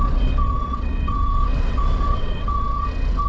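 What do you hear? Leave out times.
A heavy-haul truck's reversing alarm beeping steadily at one high pitch, over the low rumble of the FAW JH6 tractor's diesel engine as it moves the loaded lowboy slowly.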